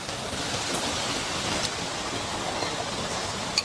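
Steady hiss of falling water, with one sharp click a little after three and a half seconds in.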